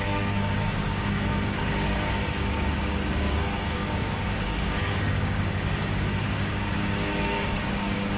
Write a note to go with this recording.
small roadside park in Berlin, drizzling rain, "h2 handyrecorder"